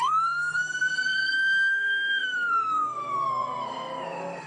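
Police car siren in wail mode. The pitch jumps up at the start, climbs slowly for about two seconds, then sinks over the next two and a half seconds, and starts to rise again at the very end.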